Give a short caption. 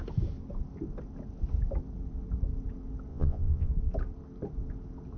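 Water slapping against a bass boat's hull in irregular low thumps and knocks.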